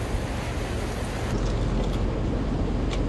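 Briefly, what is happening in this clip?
Steady wind buffeting the microphone over surf on a rocky shore, a low rumbling noise.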